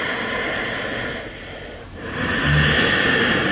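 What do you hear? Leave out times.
A woman's slow, deep breathing close to a clip-on microphone.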